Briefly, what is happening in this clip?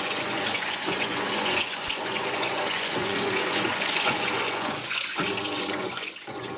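Haier top-load washing machine agitating a tub of towels: water churning and sloshing steadily.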